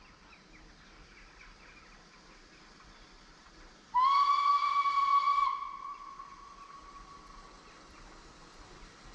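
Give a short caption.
Steam locomotive whistle.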